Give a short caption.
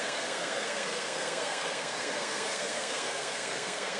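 Steady whirring of radio-controlled construction models' electric drive motors as the model tracked loader drives, with a slightly wavering pitch.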